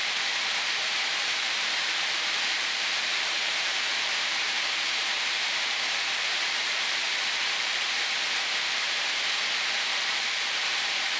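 Okuma Multus B300 CNC lathe's main spindle running steadily at speed, a loud even whirring hiss with faint steady tones beneath it.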